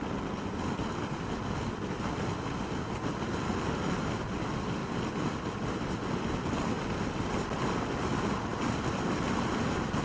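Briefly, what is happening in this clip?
Yamaha FJR1300's inline-four engine running at a steady cruise under wind rush, heard from a helmet-mounted camera whose wind-noise cancelling damps the buffeting. The sound is an even, unbroken mix, heaviest in the low range.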